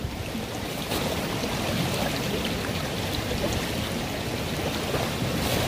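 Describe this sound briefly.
Steady, even rushing noise of woodland outdoor ambience, with a few faint ticks scattered through it.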